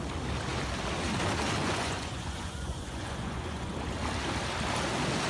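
Small waves breaking and washing up a sandy beach in the shallows, the surf swelling twice, about one and a half seconds in and again near the end.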